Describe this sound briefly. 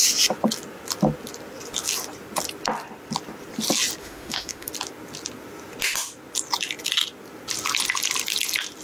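Cream cheese and sugar being worked in a glass bowl with a silicone spatula: short squishing and scraping strokes with light clinks against the glass, and brief pours of liquid.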